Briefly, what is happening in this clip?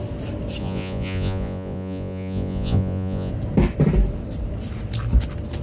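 A large golok cleaver cutting through a fresh tuna on a wooden chopping block: scattered short scrapes and wet clicks of the blade and the handled fish.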